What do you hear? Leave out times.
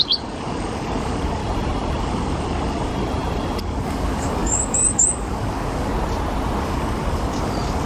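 European robin singing short high phrases: a few high notes.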